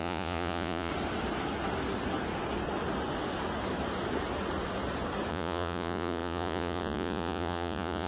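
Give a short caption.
Loud, steady rush of a swollen river pouring over a concrete weir into churning whitewater.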